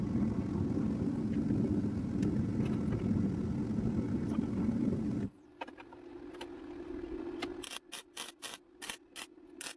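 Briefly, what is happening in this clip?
Metal-shop work on a truck's front end.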